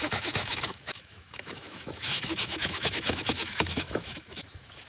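Hand pruning saw cutting through a wooden branch with quick rasping back-and-forth strokes. It comes in two runs with a pause of about a second between them, and the sawing stops shortly before the end.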